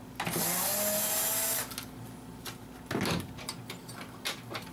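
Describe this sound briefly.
Two short runs of a small electric drill-driver.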